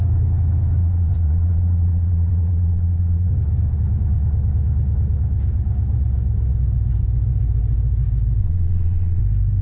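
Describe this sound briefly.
A truck driving on the road, heard from a camera mounted on its hood: a steady low rumble of engine, tyres and wind.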